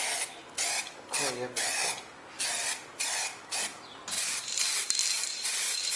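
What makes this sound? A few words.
spray can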